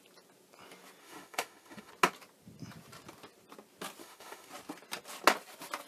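Stiff clear plastic clamshell packaging being handled: crinkling rustles broken by a few sharp plastic clicks and snaps, the loudest about two and five seconds in.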